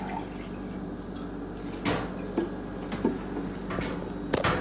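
Water poured from a plastic pitcher into a glass measuring cup, trickling and splashing, with a few short, sharper sounds about two seconds in and near the end.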